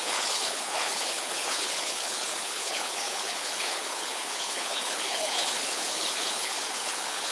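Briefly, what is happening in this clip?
Steady hiss of rain and rushing floodwater, with a few faint short chirps now and then.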